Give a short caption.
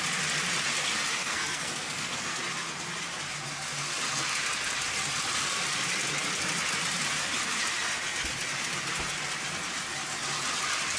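LEGO toy trains running on plastic track.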